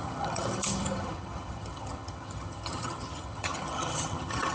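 Fingers handling a small folded paper seed packet over a clear plastic tray: light clicks and paper crinkles, with one sharp click about a second in as the loudest, and a few more near the end.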